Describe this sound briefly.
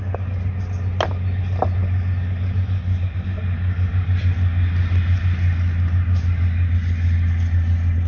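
A steady low rumble.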